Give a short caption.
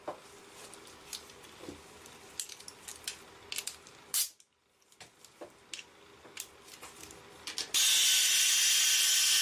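Metal clinks and taps of tools and small parts being handled and set down on a workbench.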